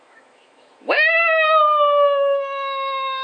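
A woman's long, loud "Woo!" whoop, starting about a second in. Her voice swoops sharply up, then holds one drawn-out note that slides slowly down in pitch and eases off a little halfway through.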